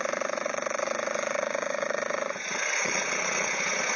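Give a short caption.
1500 W Arksen electric demolition hammer pounding a pointed bit into a concrete slab in a rapid, steady stream of blows.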